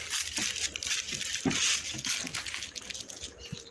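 Cattle eating dry feed ration out of a plastic tub, with irregular crunching and rustling as they chew and nose through it.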